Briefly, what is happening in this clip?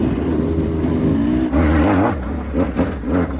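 Suzuki Hayabusa's inline-four engine revving up and down in repeated bursts as the heavy sportbike works its way up steep slickrock. There are two loud spells of revving.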